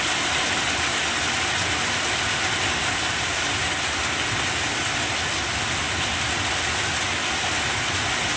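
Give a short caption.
Steady rain falling on the broad leaves of banana plants, an even hiss that does not let up.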